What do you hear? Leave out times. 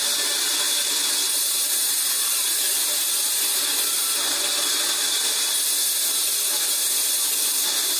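Large vertical band saw with big open wheels running and ripping old timber lengthwise into boards: a loud, steady, high-pitched whir that does not break.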